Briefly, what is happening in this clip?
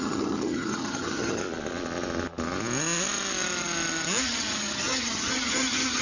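Small two-stroke glow-fuel engine of a broken-in nitro RC car idling with a wavering pitch.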